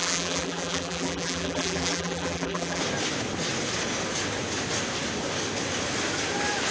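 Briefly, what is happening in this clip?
Train running across a steel truss girder bridge: a steady rumble of wheels on rails mixed with wind noise on the microphone.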